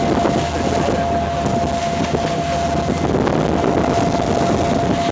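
Wind buffeting the microphone over a steady low drone, with a constant thin whine.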